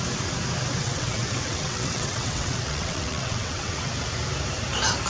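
Steady rushing outdoor background noise with a low hum underneath, and two brief high-pitched sounds about half a second apart near the end.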